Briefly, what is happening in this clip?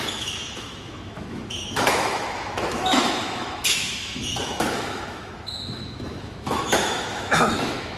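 A squash rally.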